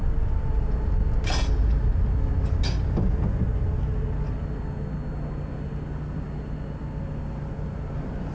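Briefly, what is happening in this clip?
Sailboat's inboard engine running at low speed during slow manoeuvring.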